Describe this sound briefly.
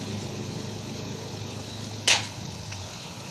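Stick (arc) welder laying short tack welds on a steel sliding-gate latch.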